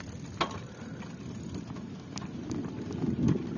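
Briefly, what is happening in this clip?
Riding a bicycle.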